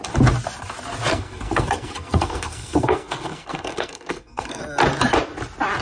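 Cardboard perfume boxes being handled and opened: a run of irregular knocks and taps.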